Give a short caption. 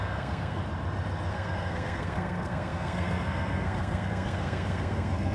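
Diesel-electric freight locomotives running under power as they approach and pass. The low engine drone grows steadily louder.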